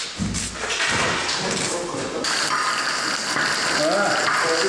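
Food frying in hot oil in a large pilaf cauldron (kazan) and being stirred: a steady sizzle that sets in about halfway through, after some irregular knocks.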